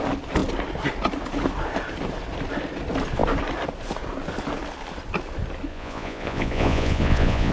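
Commencal Meta TR 29 mountain bike riding down a dry, stony dirt trail: tyres crunching over dirt and rocks, with frequent rattling knocks from the bike. A low rumble, like wind on the microphone, grows louder about six seconds in.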